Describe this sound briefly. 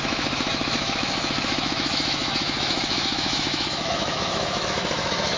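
Homemade engine-driven circular sawmill running, its blade ripping lengthwise through a large sengon (albizia) log with a steady, loud mix of engine drone and cutting noise.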